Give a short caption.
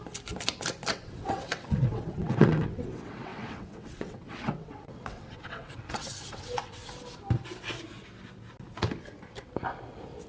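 Cardboard phone box and its paperboard inserts being handled: sliding, scraping and rustling, broken by sharp clicks and taps as pieces are set down on a table.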